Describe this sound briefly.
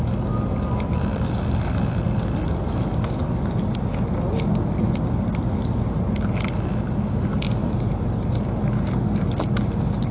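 Cats chewing and lapping food from plastic trays, heard as scattered short wet clicks and smacks, over a steady low rumble.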